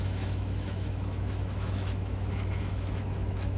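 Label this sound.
engine parts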